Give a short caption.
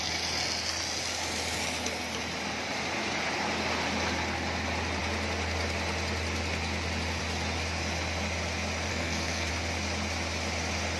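Machinery of a core-filled puffed snack extrusion line running: a steady mechanical drone with a strong low hum underneath.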